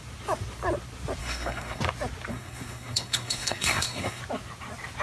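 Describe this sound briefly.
Three-week-old Bernedoodle puppies nursing.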